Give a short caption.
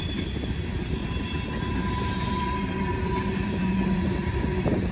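Loaded covered hopper cars of a freight train rolling past in a steady rumble of wheels on rail, with thin squealing tones that come and go.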